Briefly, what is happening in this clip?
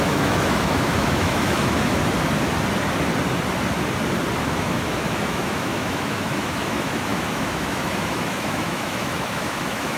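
Ocean surf breaking and washing up a sandy beach.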